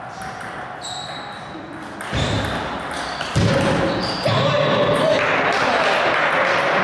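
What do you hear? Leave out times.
Table tennis rally.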